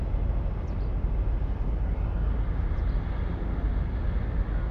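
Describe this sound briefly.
Steady low rumble throughout, with short faint high chirps scattered over it.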